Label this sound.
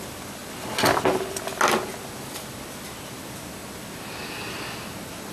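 knocks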